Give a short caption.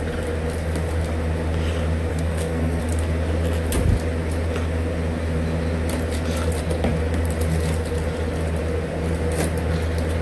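Hands handling a cardboard box, with scattered small clicks and rustles over a steady low room hum.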